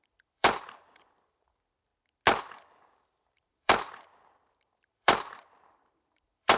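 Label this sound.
revolver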